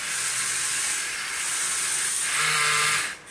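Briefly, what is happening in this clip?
LEGO SPIKE Prime motors and plastic Technic gears whirring as the brush-pen drawing machine runs.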